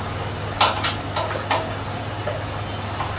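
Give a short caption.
Irregular clicks and light metallic clinks and knocks as an industrial sewing machine clutch motor and its mounting fittings are handled and positioned on a wooden table top, over a steady low hum.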